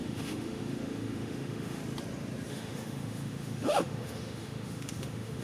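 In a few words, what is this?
animal call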